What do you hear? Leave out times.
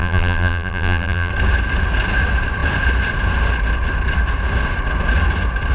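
Motorcycle riding at a steady speed, its engine running under heavy wind noise on the microphone.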